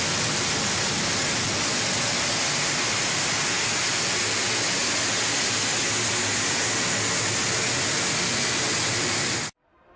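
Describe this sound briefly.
Mercedes-Benz A250 running under load on a chassis dynamometer, recorded so loud that it clips into a harsh, steady wall of noise.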